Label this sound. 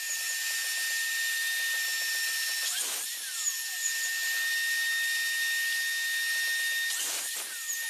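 miter saw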